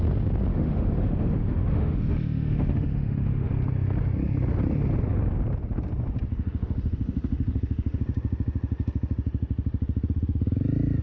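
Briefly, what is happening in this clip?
Honda CRF250L single-cylinder dual-sport motorcycle engine running while riding.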